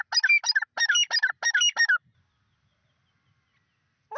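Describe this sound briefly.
Grey francolin calling.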